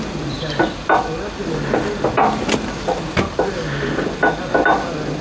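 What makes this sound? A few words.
engine levers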